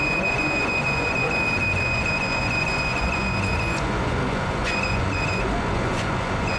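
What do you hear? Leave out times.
Handheld satellite finder meter sounding a high, steady beep tone.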